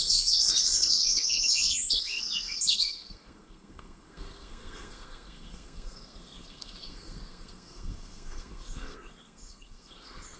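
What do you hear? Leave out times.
A small songbird singing: a few high chirps.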